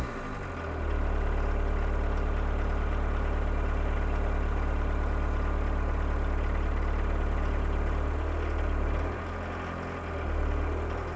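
A VW 1.6-litre four-cylinder turbodiesel idling with a steady low beat at a raised idle speed, set on the injection pump for cold weather. Its level dips briefly twice, once just after the start and once about nine and a half seconds in.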